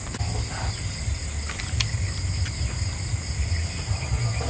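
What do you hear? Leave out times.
Night insects, crickets, trilling steadily in several high pitches, over a low hum.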